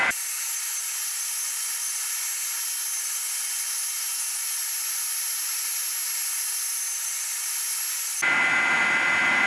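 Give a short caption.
CNC router spindle running steadily with a high whine as the bit cuts pockets into a board. The sound changes abruptly a few times.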